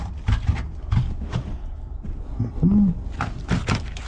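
Irregular knocks and taps of a hand working around a mobile home's sheet-metal floor duct opening, with one brief low tone about three seconds in.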